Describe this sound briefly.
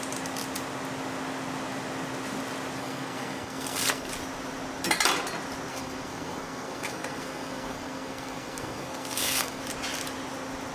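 Kitchen knife cutting through a bundle of thin green stalks on a cutting board, the blade knocking on the board a dozen or so times at uneven intervals.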